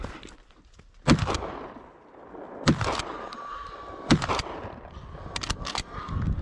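Shotgun fired three times, about a second and a half apart, each shot a sharp crack with a short echo.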